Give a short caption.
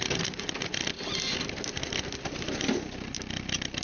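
Land Rover Series III driving along a rough unsurfaced green lane: the engine running under a busy clatter of knocks and rattles.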